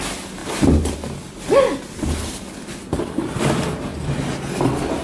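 A cardboard box and plastic wrapping being handled while a parcel is unpacked: rustling and scraping with a few short knocks and thumps.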